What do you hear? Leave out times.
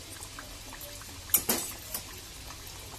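Thekua deep-frying in hot ghee in a steel kadhai over a low flame: a steady bubbling sizzle, with a few sharp clicks.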